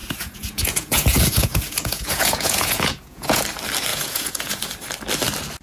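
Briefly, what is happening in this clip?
Frosted plastic packaging sleeve of a phone case crinkling and rustling as it is handled.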